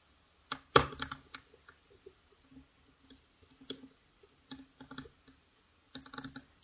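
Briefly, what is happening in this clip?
Irregular faint clicks and light taps of a lock pick and tension tool working the sliders of a Fontaine Dynaxis, a French Bramah-style lock, as it is picked back to the closed position.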